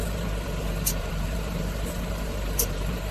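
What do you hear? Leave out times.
C57 VelaShape-type vacuum roller machine running with a steady low hum.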